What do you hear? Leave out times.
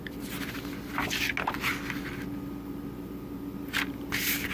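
Paper booklet being handled and opened: short bursts of page rustling and scraping in four clusters, over a faint steady hum.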